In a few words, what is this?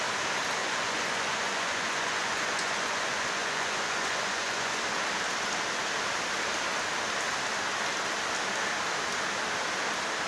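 rain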